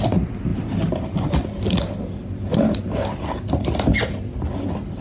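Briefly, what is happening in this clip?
Cardboard card box and plastic-wrapped items being handled and packed: scattered taps, knocks and light crunching.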